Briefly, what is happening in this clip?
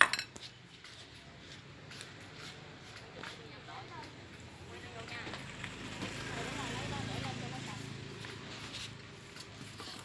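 Ceramic bowls clinking as they are carried and set down on a tiled floor.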